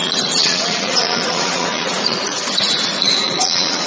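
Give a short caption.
Basketball sneakers squeaking on a court in short, high chirps, with a couple of sharp knocks, over the low hubbub of the gym.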